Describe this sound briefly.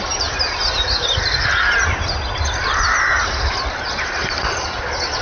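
Crows cawing repeatedly, with small birds chirping high above them, over steady background noise and a low rumble.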